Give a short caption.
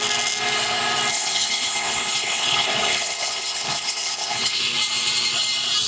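Bandsaw running steadily with its blade cutting lengthwise through a mahogany board.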